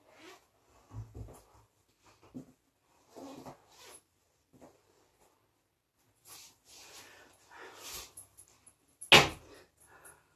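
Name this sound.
voice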